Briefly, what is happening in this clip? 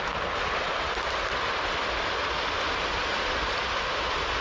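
Steady rush of flowing water from a stream or river, even and unbroken, with a low rumble underneath.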